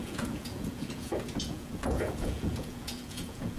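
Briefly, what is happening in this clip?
Irregular clicks, knocks and light metallic clinks of a knife working on a tin plate, with a wood fire crackling in the hearth.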